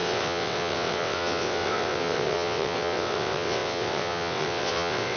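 Steady rushing background noise of a large airport lounge, with a few faint light ticks.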